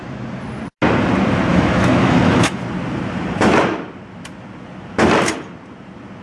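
Two loud gunshots on an indoor range, about a second and a half apart, each with a short echoing tail, and a few fainter sharp cracks before and between them. The shots are led in by a loud rushing noise that stops just before the first of them.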